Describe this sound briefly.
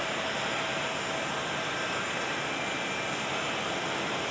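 Steady jet aircraft noise on an airport apron: a constant roar with a faint high whine running over it.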